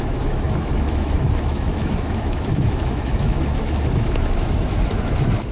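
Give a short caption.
Car driving on a wet, slushy road, heard from inside the cabin: a steady tyre hiss on the wet pavement under a low engine hum.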